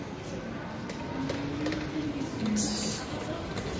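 Shopping-mall background hubbub with faint distant voices, and a short hiss about three seconds in.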